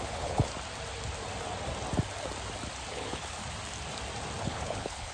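Steady heavy rainfall, with a few sharp taps of drops striking close by. The sound cuts out briefly just before the end.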